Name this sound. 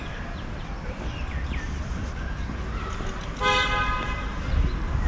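car horn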